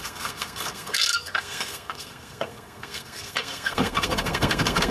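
Ratchet clicking in short scattered runs on the clamp bolt of a stock Porsche Cayman exhaust tip. About four seconds in, a dense run of fast metallic clicks and rattles starts as the loosened tip is twisted and pulled on the exhaust pipe.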